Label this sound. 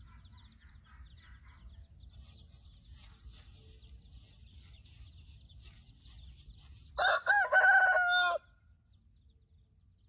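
rooster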